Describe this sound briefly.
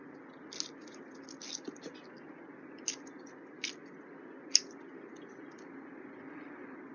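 Slime-filled rubber balloon stress ball being squeezed and kneaded in the hands.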